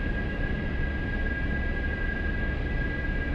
National Taiwan University Hospital Station, Taipei - air conditioning noise
outside of the MRT station, air conditioning noise, Sony PCM D50 + Soundman OKM II
台北市 (Taipei City), 中華民國, 1 May 2013